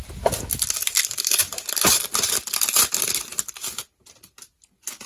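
A plastic cello pack of Prizm Draft football cards being torn open and crinkled, a dense crackling for about four seconds with two sharper, louder rips around two and three seconds in, then only faint ticks of handling.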